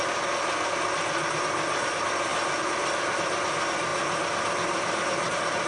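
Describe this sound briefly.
Metal lathe running steadily with its chuck spinning while a boring bar bores out a bearing housing: a constant machine hum with several steady tones, unchanging throughout.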